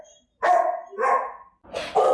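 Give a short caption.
Rottweilers howling together in long, wavering, overlapping howls, broken by short sharp barks and yips.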